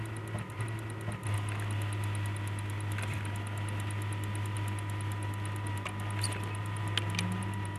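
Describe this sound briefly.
Steady low hum heard from inside a car.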